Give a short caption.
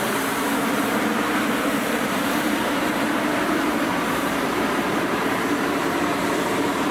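City street traffic heard as a steady rush of passing vehicles.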